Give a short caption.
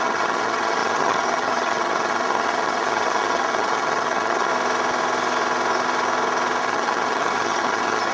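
Film projector motor and mechanism running steadily, a constant mechanical whir that does not change as the pictures cut from scene to scene: the sound of the silent home movie being projected during its transfer to video.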